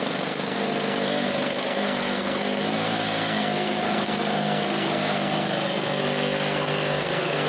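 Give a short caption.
ZDZ 80 two-stroke gasoline engine of a large-scale RC P-40 model running up at a steady speed through scale exhaust stacks.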